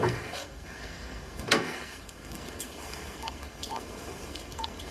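Mobile phone keypad beeps as keys are pressed: three short single-pitch beeps in the second half, after a knock about two seconds in.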